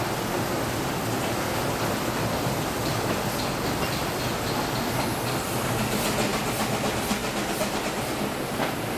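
Narrow-gauge steam train running through a corrugated-metal tunnel: a steady rumble of wheels on rail with scattered light clicks.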